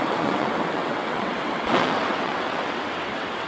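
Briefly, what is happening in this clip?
Small waves breaking and washing up a sandy beach.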